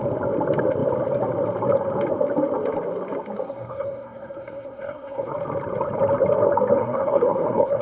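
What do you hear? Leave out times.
Underwater sound of scuba breathing: exhaled air bubbling and gurgling out of a regulator, swelling and easing with each breath.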